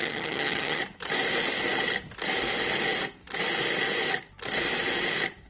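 Cuisinart food processor pulsed on and off in runs of about a second with short stops between, its motor whining as the S-blade chops walnuts and dates.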